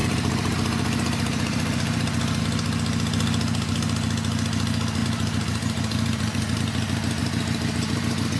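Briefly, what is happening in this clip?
2003 Harley-Davidson Sportster XLH 883's air-cooled V-twin engine idling, freshly started.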